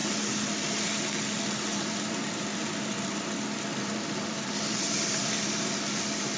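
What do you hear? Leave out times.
Pieces of beef steak sizzling in a hot frying pan: a steady frying hiss with a few louder spells and a steady low hum underneath, sped up to double speed.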